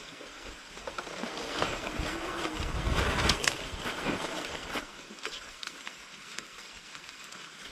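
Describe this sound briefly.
A 72-volt Sur-Ron electric dirt bike ridden over wet grass and onto a woodland trail. Tyre, drivetrain and wind noise buffet the camera.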